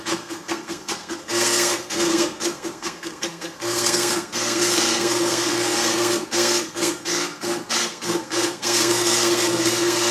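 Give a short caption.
Calcomp 565 drum plotter drawing, its stepping motors making a steady buzz that is broken again and again by short pauses as the pen and drum move in short strokes.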